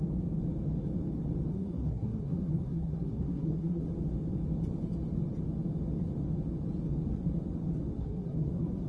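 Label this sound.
airliner cabin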